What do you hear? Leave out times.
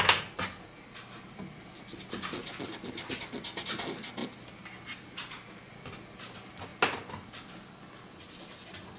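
Brush pen drawing on paper.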